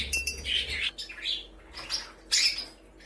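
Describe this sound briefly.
Pet budgerigars and other small parakeets chirping and chattering.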